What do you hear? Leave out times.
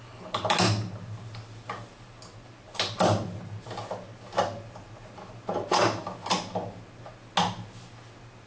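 Steel parts of a Gerät 03 rifle's bolt and receiver being handled and worked by hand: a series of sharp metal clacks, some in quick pairs, with brief sliding between them.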